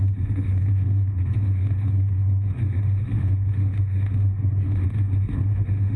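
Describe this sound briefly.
Steady, loud low rumble of wind buffeting and road vibration picked up by a seat-mounted GoPro Hero 2 on a moving bicycle, with no breaks.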